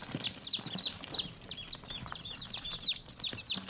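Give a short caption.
Baby chicks and ducklings peeping continuously, many short, high, falling peeps overlapping one another.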